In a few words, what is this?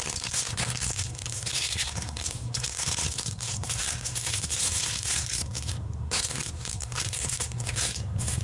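plastic packaging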